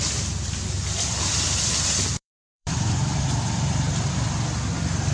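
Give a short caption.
Steady outdoor background noise with a low hum and a hiss, with no distinct event standing out.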